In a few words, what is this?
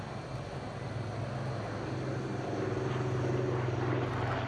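propeller aircraft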